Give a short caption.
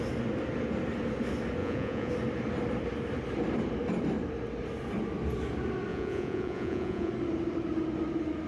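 Metro train running through a tunnel, heard from inside the car: a loud, steady rumble with clicking and rattling from the wheels on the rails.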